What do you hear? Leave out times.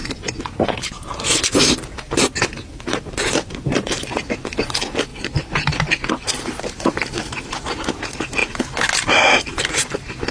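Close-miked eating sounds of a person chewing and slurping noodles in broth: many short wet clicks and smacks.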